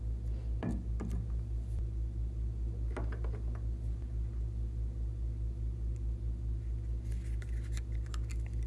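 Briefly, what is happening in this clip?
Small plastic containers handled by hand: scattered sharp clicks and taps, some in quick clusters, over a steady low hum.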